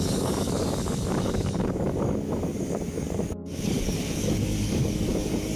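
Strong wind buffeting the microphone, with sea surf underneath, as a steady loud rush; a brief break just past halfway.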